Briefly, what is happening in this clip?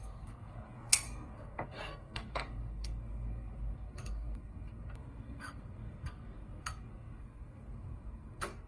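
Kitchen handling sounds.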